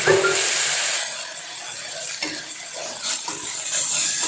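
Onion and tomato slices sizzling in hot oil in a pressure cooker pot while a slotted steel spatula stirs them, scraping and clicking against the pot. The sizzle is strong for about the first second, then settles lower under the stirring.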